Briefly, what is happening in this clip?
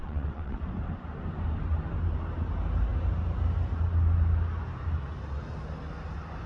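Street traffic.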